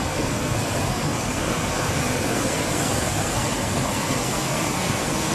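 Ocean surf breaking and washing up a sandy beach: a steady rushing noise with no distinct single wave crashes.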